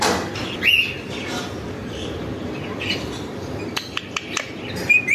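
Pet Indian ringneck parakeets giving short chirping calls, once about half a second in and a couple more near the end, with a few sharp clicks in between.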